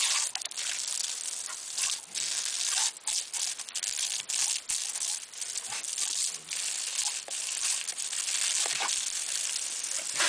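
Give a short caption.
Water hissing and spattering from a garden hose as a German Shepherd–Greyhound mix dog snaps and bites at the stream, with irregular sharp splashes and snaps.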